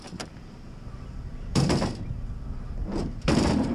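Salvaged items being handled and loaded into a pickup truck bed: a wooden tray and plastic pipe knocking and sliding, with two louder bumps about two seconds in and near the end.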